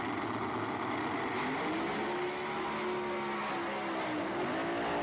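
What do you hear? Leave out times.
Two V8 drag-racing cars idling with a steady low note.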